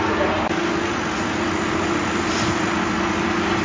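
DeLonghi Icona Vintage ECOV 311 espresso machine's vibratory pump humming steadily while pulling a double shot, just before the coffee starts to flow.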